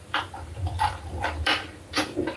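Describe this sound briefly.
A person eating cooked fish by hand: faint chewing and wet mouth smacks, made of scattered short clicks.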